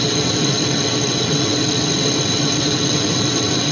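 Propane-oxygen glassworking torch burning with a steady, even hiss.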